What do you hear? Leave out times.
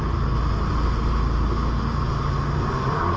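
Jet ski engine running at speed, its pitch rising and falling again and again as the throttle changes, over the hiss of water.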